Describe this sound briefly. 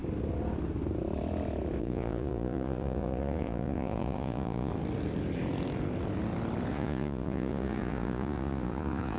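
Quad (ATV) engine running loud and steady at a fairly constant speed.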